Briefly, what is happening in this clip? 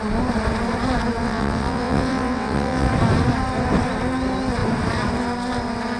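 Camera drone's motors and propellers whining: several pitches held steady.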